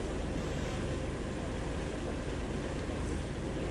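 Steady low rumble and rush of a motorboat running underway: engine drone mixed with water and wind noise.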